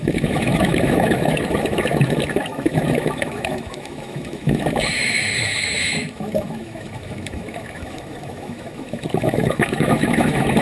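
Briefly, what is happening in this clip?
Scuba diver breathing through a regulator underwater.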